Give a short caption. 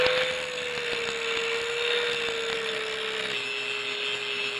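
Angle grinder running against a steel bar, grinding its side flat and throwing sparks.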